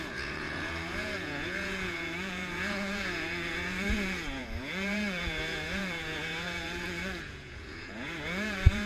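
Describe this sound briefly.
Motocross bike engine heard close from an on-board camera, revving up and down over and over as the throttle opens and closes through a rough sand track.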